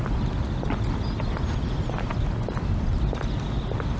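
Footsteps on a paved promenade, about two to three short clicks a second, over a low steady rumble.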